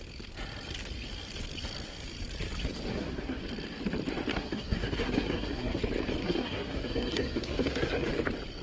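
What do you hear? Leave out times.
Mountain bike riding down a dirt singletrack: wind rushing over the camera microphone together with tyre noise and a steady clatter and rattle of the bike's chain and frame over rough ground.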